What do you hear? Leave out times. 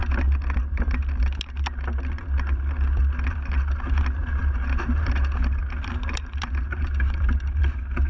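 Mountain bike ridden over a dirt forest trail, heard from a handlebar-mounted camera: a heavy, steady rumble of wind and vibration on the microphone with tyre noise, and sharp rattles and knocks as the bike goes over bumps.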